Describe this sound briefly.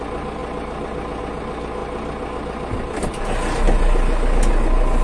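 Tractor's diesel engine idling steadily.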